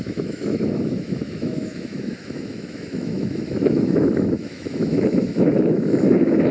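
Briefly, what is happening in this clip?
Steady open-air ambience with a faint even hiss.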